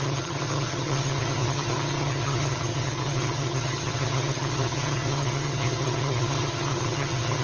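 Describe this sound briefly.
TCL TWF75-P60 direct-drive inverter front-load washing machine running, its drum turning the laundry with a steady low hum.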